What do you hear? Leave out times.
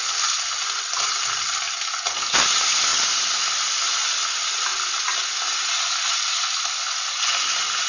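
Fish pieces sizzling steadily as they fry in hot oil in a kadai, with a wooden spatula scraping and turning them and knocking against the pan a few times.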